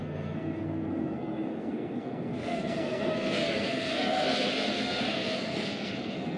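Two FPV racing quadcopters in flight, their motors and propellers whining with a pitch that rises and falls with throttle. The whine grows louder about two seconds in.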